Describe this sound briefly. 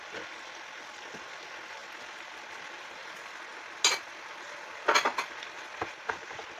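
Wooden spoon stirring diced potatoes and chicken in a frying pan, scraping and clicking against the pan over a steady cooking hiss.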